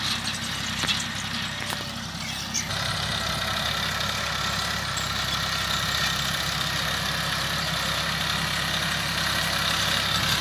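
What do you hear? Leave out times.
Massey Ferguson 1035 DI tractor's three-cylinder diesel engine running steadily under load while it pulls a tillage implement through dry soil.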